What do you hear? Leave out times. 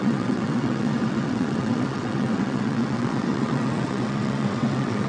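Steady road and engine noise inside a moving car's cabin, with a constant low hum.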